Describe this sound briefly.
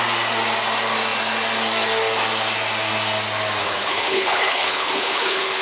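Corded electric orbital sander running steadily while sanding a woven bamboo panel, a constant motor hum with a scratchy sanding noise.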